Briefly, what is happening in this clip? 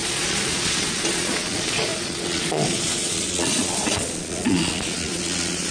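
Onion, ginger-garlic and chilli-powder masala sizzling in hot oil in a steel kadai while a spoon stirs it.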